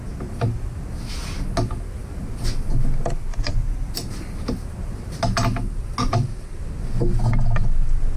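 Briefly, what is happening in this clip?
Metallic clinks, clicks and knocks of a breaker bar and socket being fitted onto the bearing cap bolts of a Jeep 4.0 inline-six and pulled to crack them loose, one bolt much tighter than the other.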